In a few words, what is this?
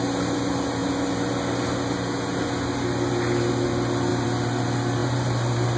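machinery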